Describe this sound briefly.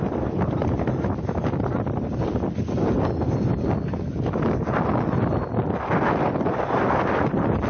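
Wind buffeting a phone's microphone: a loud, unsteady rushing rumble that never lets up.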